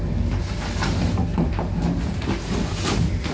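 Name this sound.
painting tool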